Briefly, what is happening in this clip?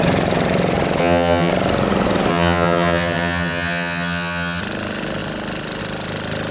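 Surf washing on the beach.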